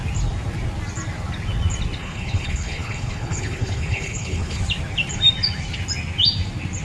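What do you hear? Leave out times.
Small birds chirping.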